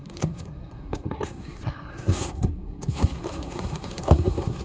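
Cardboard shipping box being torn open by hand: sharp clicks and knocks as the flap is pulled, a brief tearing rasp a little over two seconds in, then plastic wrap and paper packing crinkling as hands rummage inside.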